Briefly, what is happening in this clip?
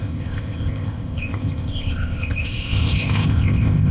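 Steady high-pitched trilling of crickets and other insects over a low rumble.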